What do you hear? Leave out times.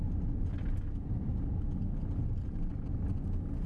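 Delivery van driving on a country road, heard from inside the cab: a steady low drone of engine and tyre noise.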